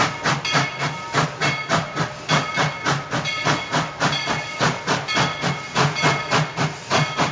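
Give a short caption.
Tweetsie Railroad steam locomotive No. 190 working.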